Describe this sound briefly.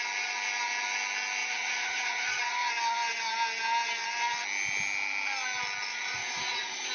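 Handheld rotary tool switched on.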